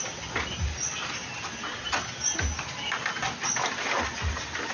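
Irregular knocks and dull thumps of bamboo poles and slats being handled and pressed into place on a bamboo wall. A bird gives short high calls about once a second in the background.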